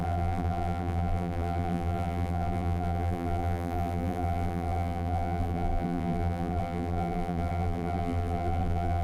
中正二路, Yingge Dist., New Taipei City - the train runs through
in the railway, traffic sound, The train runs through
Zoom H2n MS+XY